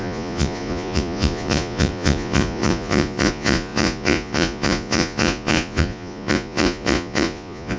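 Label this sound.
hammer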